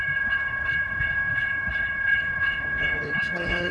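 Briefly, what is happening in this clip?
Railroad crossing bell ringing in a steady, rapid, even rhythm at an active grade crossing, over the low rumble of a freight train's cars rolling away.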